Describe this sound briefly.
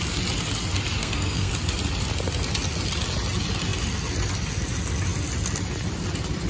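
Model train freight cars rolling past on the track: a faint, steady rattling with many small irregular clicks from the wheels on the rails.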